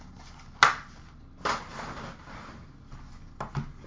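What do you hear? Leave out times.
A sealed cardboard trading-card box being opened and its contents handled: a run of sharp clicks and taps, with short rustles of cardboard and packaging.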